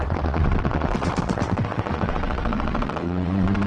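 Rapid automatic machine-gun fire, in long dense bursts. From about halfway through, a droning engine-like tone rises slightly in pitch beneath the shots.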